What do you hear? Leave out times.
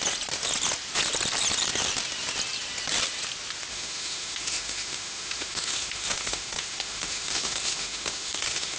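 Irregular light clicks and crackles, scattered unevenly, with a few sharper clicks standing out.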